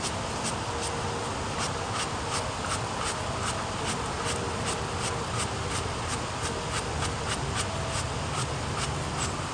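A stiff-bristled mushroom brush scrubbing dirt off a freshly picked porcini mushroom, in short, quick strokes at about three a second.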